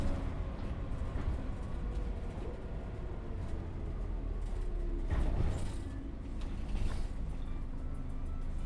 Bus, Public Transport, Transport, Common, Engine, Passengers, Newcastle, UK, Tyne Bridge, River Tyne, Geordies, Road, Travel